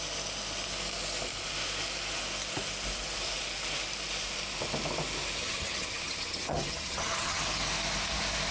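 Filet mignon steaks searing in hot olive oil, a steady high sizzle, with a few light clicks of metal tongs against the pan.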